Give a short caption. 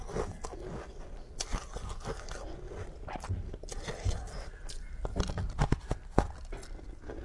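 Close crunching and chewing of a powder-coated block of frozen sweet ice, with irregular sharp crackles as it is bitten and ground between the teeth.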